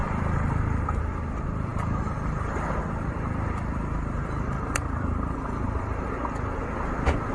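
Steady wind rushing over the microphone outdoors by the sea, a low rumble with a broad hiss. There are two sharp clicks, one about four and a half seconds in and one near the end.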